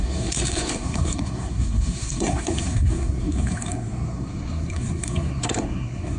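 Water splashing and sloshing as a largemouth bass is held by the lip in the water and released, with a few short splashes and knocks.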